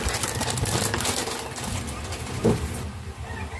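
Plastic instant-noodle packet crinkling amid handling and movement noises, with a single thump about two and a half seconds in, after which it goes quieter.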